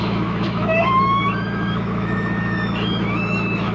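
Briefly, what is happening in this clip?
JCB 3DX backhoe loader's diesel engine running steadily while it works.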